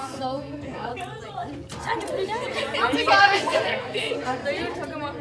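Background chatter of several voices talking at once in a classroom, no single voice clear.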